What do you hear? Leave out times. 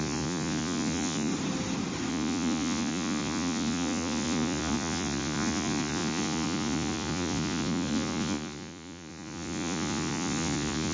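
Hidromek HMK300LC-3 crawler excavator's diesel engine running under working load. Its pitch steps up and down as the load changes.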